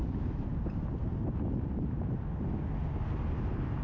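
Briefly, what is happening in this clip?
Steady road noise from a car being driven, with a heavy low rumble of wind buffeting the microphone.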